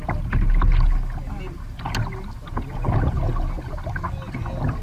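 Kayak paddling: a double-bladed paddle dipping and pulling through the water in uneven strokes, with splashes, drips and water lapping against a plastic sit-on-top kayak hull over a low, fluctuating rumble.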